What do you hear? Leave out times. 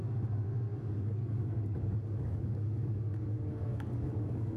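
Truck engine and tyres heard from inside the cab while driving a dirt road.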